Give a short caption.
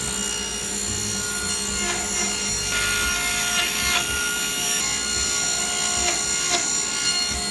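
Table saw fitted with a 60-tooth crosscut blade running and ripping Baltic birch plywood into strips, a steady motor and blade whine with the cutting noise changing over several passes.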